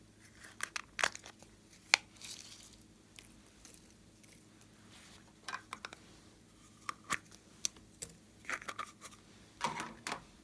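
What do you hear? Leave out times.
Soft coloured clay being pulled apart by hand and pressed onto slime.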